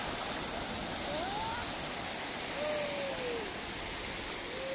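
Sea surf breaking and washing up the beach, a steady rush. Over it come a few short wavering voice sounds: one rising about a second in, one falling about two and a half seconds in, another near the end.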